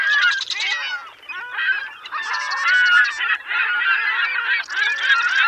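A flock of geese honking, many calls overlapping in a continuous chorus.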